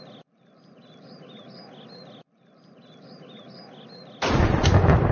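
Looped outdoor ambience of small birds chirping over a soft hiss, which cuts off and fades back in every two seconds. About four and a half seconds in, a sudden, much louder rushing, crackling noise with sharp cracks takes over.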